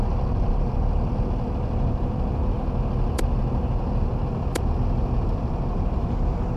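Steady low outdoor rumble with a faint steady hum, broken near the middle by two sharp clicks about a second and a half apart.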